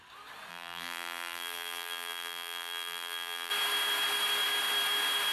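DeWalt DCD796 cordless brushless hammer drill/driver spinning with no load in first gear: the trigger is squeezed and the motor whine climbs in pitch over about a second and a half, then holds steady at full low-gear speed, about 550 rpm at the chuck. It stops sharply right at the end as the trigger is released.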